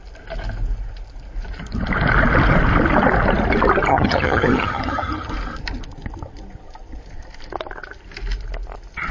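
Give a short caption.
Scuba diver breathing through a regulator underwater.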